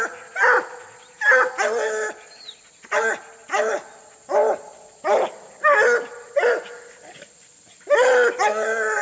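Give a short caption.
Walker coonhounds barking at a caged raccoon.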